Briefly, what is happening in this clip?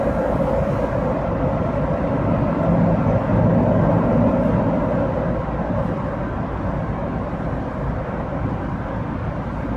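Tsukuba Express TX-1000 series electric train running, with rumbling wheel and rail noise.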